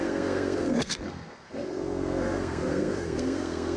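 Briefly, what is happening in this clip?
Dirt bike engine revving up and down with the throttle while riding over rough trail, with clatter from the bike.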